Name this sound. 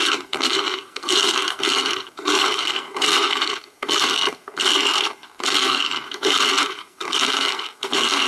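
toy gear crank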